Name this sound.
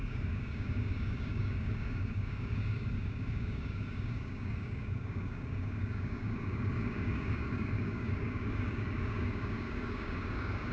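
wind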